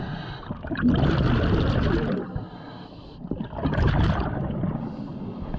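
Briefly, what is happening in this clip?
A scuba diver breathing through a regulator underwater: each breath a short hiss in.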